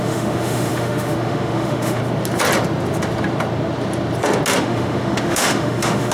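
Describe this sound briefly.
Scattered clicks and knocks as a Thermaltake PC tower case is opened by hand, its side panel and screws being handled, over a steady low hum.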